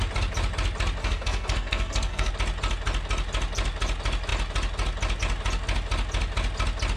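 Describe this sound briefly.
Old Massey Ferguson backhoe's engine on a cold start: cranking and catching.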